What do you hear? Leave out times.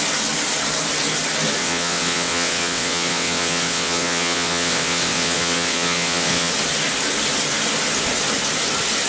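Bath mixer tap turned on and water spraying from a handheld shower head into the bathtub.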